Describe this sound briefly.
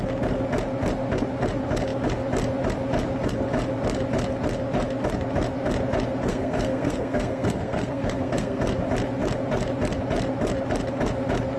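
A steady machine hum with a fast, even ticking rhythm running through it.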